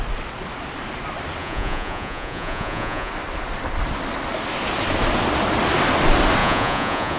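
Ocean surf breaking and washing up a sandy beach, one wave swelling to its loudest about six or six and a half seconds in and then easing back. Wind buffets the microphone briefly near the start.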